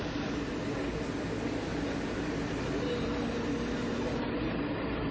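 Walt Disney World monorail train standing at the station, heard inside the cabin: a steady mechanical hum with a low drone, and a fainter higher tone joining about halfway.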